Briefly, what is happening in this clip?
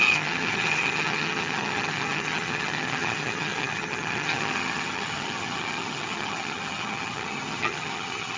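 Large floor-standing band saw running and cutting a small wooden block held in a handscrew clamp.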